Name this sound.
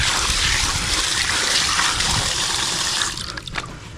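water leak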